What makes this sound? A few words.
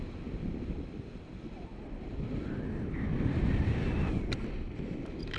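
wind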